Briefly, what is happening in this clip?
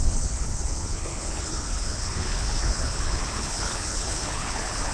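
Summer cicadas singing in a steady, high, shrill chorus, over a low wind rumble on the microphone.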